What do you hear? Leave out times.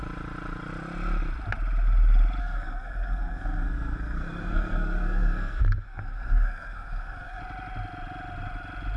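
160 cc pit bike's single-cylinder four-stroke engine running under the rider, revving up and easing off as it is ridden over rough ground.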